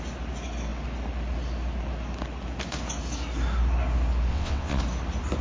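Boxing gloves striking a hanging heavy punching bag: a few separate hits spaced apart, mostly in the second half, over a steady low hum.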